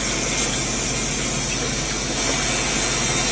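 A steady hiss of noise, like rushing water or spray, that cuts off suddenly near the end.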